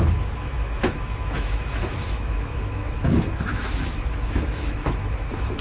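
Sealed cardboard boxes being shifted and set down on a table: a handful of dull knocks with some scuffing, the loudest about three seconds in.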